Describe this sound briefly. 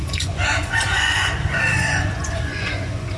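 Close-miked eating: chewing and lip smacks while eating french fries.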